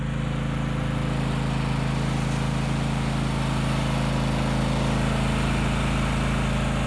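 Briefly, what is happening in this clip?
John Deere 584 lawn tractor's engine running steadily at a constant speed.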